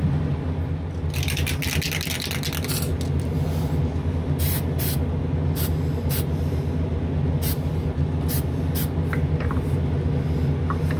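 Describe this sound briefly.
Aerosol can of Testors Extreme Lacquer spraying.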